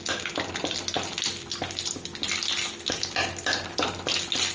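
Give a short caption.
Bay leaves frying in hot oil in a kadhai for a tadka, the oil sizzling with irregular crackles and pops while a metal spatula stirs and scrapes them against the pan.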